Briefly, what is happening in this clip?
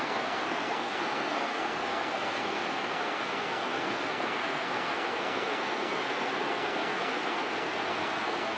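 The Rur river rushing steadily over its rocky bed, a loud, even rush of water that does not change.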